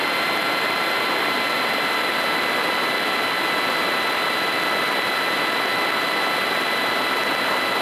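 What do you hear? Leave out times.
Rotax 912UL four-cylinder engine and propeller of a Kolb Mark III ultralight running steadily in cruise flight, a constant whine over a broad rushing noise of airflow.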